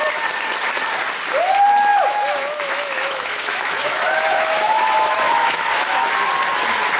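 Audience clapping steadily, with a few people calling out over it; the loudest call comes about one and a half seconds in.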